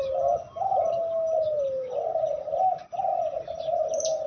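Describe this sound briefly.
A caged spotted dove (terkukur) cooing over and over in long runs of calls.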